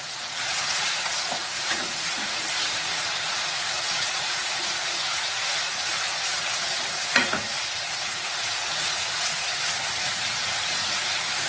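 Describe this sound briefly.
Ginger-garlic paste sizzling in hot ghee in a nonstick kadai while a wooden spatula stirs it: a steady frying hiss.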